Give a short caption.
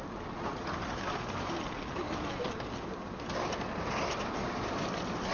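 Steady city street and traffic noise at a tram crossing, with a tram close by and the footsteps and scattered faint voices of a crowd of pedestrians crossing.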